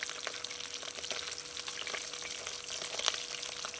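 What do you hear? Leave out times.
Small whole sprat fish deep-frying in hot oil in a pot, a steady crackling sizzle.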